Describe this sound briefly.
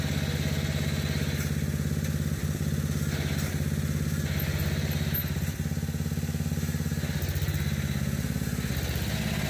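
Riding lawn mower's small gasoline engine running close by with a steady drone.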